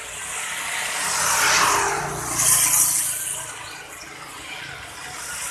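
A motor vehicle passing by on the street, its engine and tyre noise swelling to a peak about one and a half seconds in, rising again briefly, then fading to a steady traffic hum.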